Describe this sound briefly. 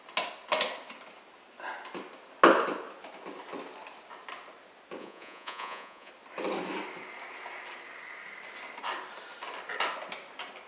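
Hand tools and wires being worked at an electrical outlet box.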